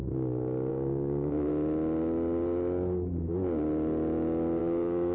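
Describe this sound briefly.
BMW R nineT's boxer twin, breathing through open aftermarket headers with the exhaust flapper valve removed and no airbox, pulling hard under acceleration. Its note rises steadily and drops sharply at three upshifts.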